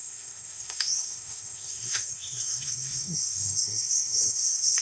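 Insects chirping in a steady, high-pitched chorus, joined about a second in by a pulsing chirp that repeats about three times a second. A few faint clicks sound over it.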